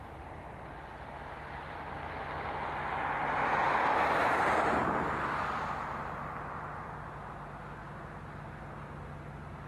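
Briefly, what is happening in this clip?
Diesel locomotive engines running with a steady low drone that grows gradually louder.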